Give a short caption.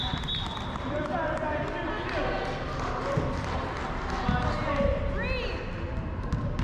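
A basketball dribbling and bouncing on a hardwood gym floor, with players' shoes squeaking and people calling out, echoing in a large hall.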